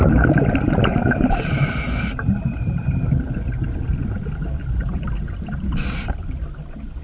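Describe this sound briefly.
Scuba diver's regulator breathing underwater, heard through the camera housing.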